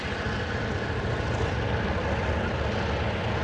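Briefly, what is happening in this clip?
Several CN EMD-built diesel road-switcher locomotives (GP9RM, GMD-1, GP38-2) working hard under throttle, their engines a deep steady drone that grows steadily louder as the train approaches.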